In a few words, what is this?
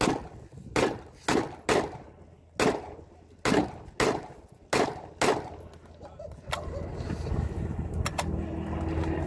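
rifle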